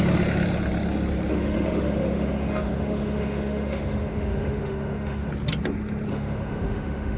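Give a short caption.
Yanmar diesel engine of a Doosan DX85R-3 mini excavator idling steadily.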